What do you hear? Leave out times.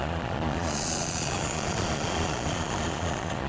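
A yoga practitioner's slow, deep, audible breathing, hissing through the throat: long breaths in and out alternating, about two full breaths.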